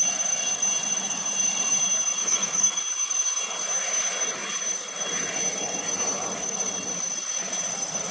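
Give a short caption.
Helicopter in flight: a steady high whine over a continuous rushing engine and rotor noise.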